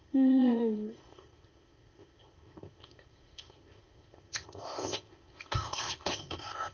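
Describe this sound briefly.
Eating thukpa noodle soup from a steel bowl with a steel spoon: chewing, three loud slurps, and many small clicks of the spoon against the bowl.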